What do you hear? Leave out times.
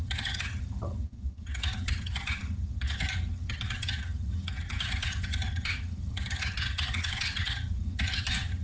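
Rapid typing on a computer keyboard, in several runs of keystrokes separated by short pauses.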